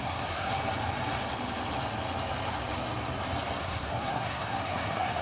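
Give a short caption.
Electric drive motors and 3D-printed gear train of a radio-control model destroyer running steadily at cruising throttle: an even mechanical whir with a little bit of a grinding from the printed gears.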